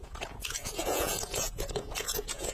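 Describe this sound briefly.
Close-up mouth sounds of a person eating noodles in soup.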